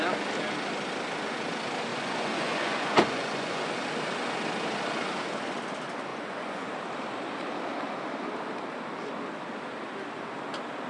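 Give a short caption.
Steady outdoor background noise with faint, indistinct voices in the distance.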